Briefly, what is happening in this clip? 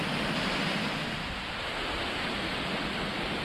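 A small moorland stream, the headwaters of the River Barle, rushing and tumbling down a stony channel and over a cascade. It makes a steady noise of flowing water that changes in tone a few times.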